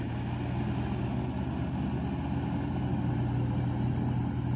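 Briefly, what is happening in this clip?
Sonalika tractor's diesel engine running steadily under load as it drives a rear rotavator through a flooded paddy field, with churning mud and water.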